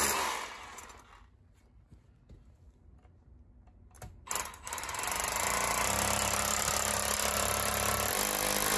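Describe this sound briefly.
Cordless rotary hammer drilling into a stuccoed masonry wall with a long masonry bit.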